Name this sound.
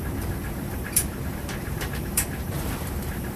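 tubing fittings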